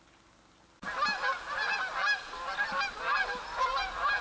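A large flock of geese honking in flight, many short calls overlapping at once, starting about a second in.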